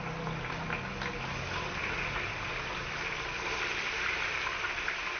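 Food deep-frying in a wok of hot oil over a gas burner: a steady sizzling hiss over the burner's low rumble. The sizzling gets louder about two seconds in.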